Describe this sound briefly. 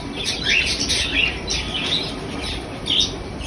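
Budgerigars chirping and squawking in a quick, unbroken run of short high calls.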